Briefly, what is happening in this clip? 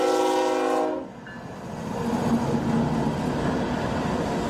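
Diesel freight locomotive's air horn sounding a chord in several blasts.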